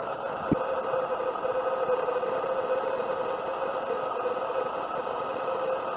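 Kyocera ECOSYS FS-3140MFP+ laser printer running with a steady mechanical hum, with a single click about half a second in.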